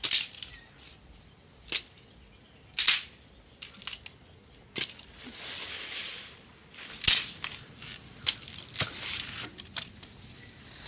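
A green wooden stick being snapped and split by hand: a string of sharp cracks, the loudest about six and a half seconds in, with a brief tearing rustle of splitting fibres around five and a half seconds in.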